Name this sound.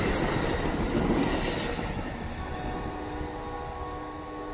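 passenger train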